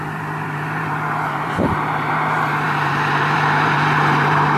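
An oncoming car's tyre and road noise growing steadily louder as it approaches, over a steady low hum.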